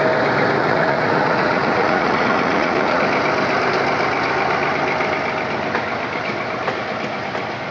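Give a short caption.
GM G22 diesel-electric locomotive's EMD 645 two-stroke diesel running loud as it pulls a passenger train past.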